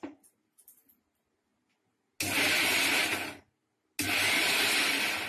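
Electric blender run in two short pulses, each a second or so long, blending boiled onions. A couple of light knocks come just before it.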